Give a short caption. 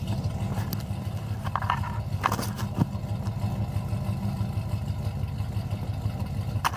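Oldsmobile Rocket 350 V8 with dual exhaust, running with new cylinder heads.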